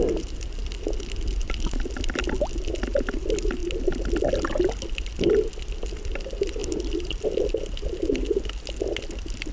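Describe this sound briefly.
Underwater sound picked up through a camera's waterproof housing: irregular, muffled gurgling and sloshing of water, with a faint steady high whine behind it.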